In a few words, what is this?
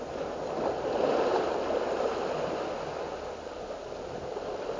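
sea water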